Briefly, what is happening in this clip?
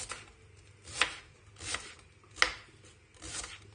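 A knife slicing red cabbage into long strips: about eight separate cuts at an even pace, each a sharp knock.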